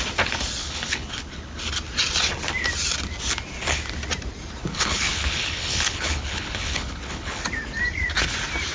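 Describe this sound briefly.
Paper pages of a handmade junk journal being turned and handled: soft rustling with scattered sharp taps.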